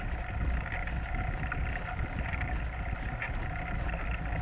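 Fat-tyre bike rolling fast over a dirt trail, heard from a handlebar-mounted microphone: a steady rumble of tyre noise and wind on the microphone, with small clicks and rattles from the bike over bumps.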